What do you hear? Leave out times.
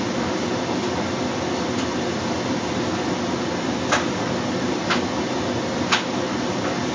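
LG Direct Drive 6 Motion front-loading washing machine in its main wash, the drum tumbling a soapy load with a steady churning and sloshing.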